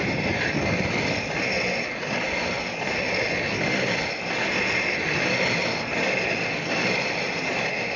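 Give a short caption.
Inline skate wheels rolling over an asphalt road: a steady, rough rumble of the wheels on the surface.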